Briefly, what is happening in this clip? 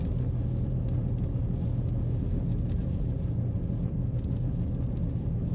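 Steady cabin noise of a moving car in the rain: a constant low engine and road hum with the hiss of tyres on a wet road.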